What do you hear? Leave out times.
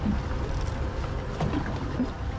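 Wind and sea water around a small fishing boat, a steady low rumble, with a few sharp knocks on the boat.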